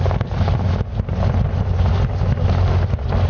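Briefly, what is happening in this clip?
Aerial fireworks going off, several sharp bangs at uneven intervals over a steady low rumble.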